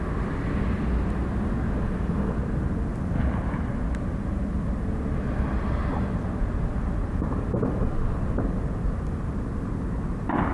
listening out to the bon fires at open and closed attic window